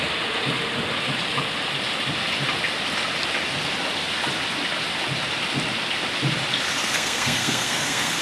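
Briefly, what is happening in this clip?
Heavy rain falling steadily onto puddled ground, with occasional soft thumps.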